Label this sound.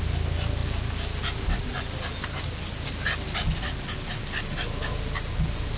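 dog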